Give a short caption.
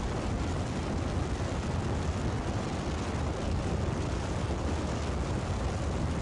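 Steady wind rush buffeting the microphone of a sport motorcycle riding at highway speed: a dense rushing noise with a heavy low rumble and no clear engine note standing out above it.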